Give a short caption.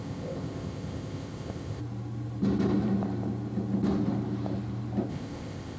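A steady low hum with about eight sharp knocks at irregular intervals.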